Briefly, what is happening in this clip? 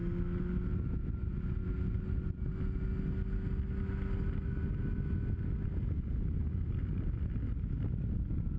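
Yamaha sport motorcycle's engine running at road speed under a heavy rush of wind over the microphone.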